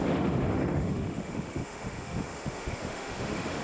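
Wind buffeting the camcorder's microphone in a gusty, uneven low rumble, with the wash of surf behind it.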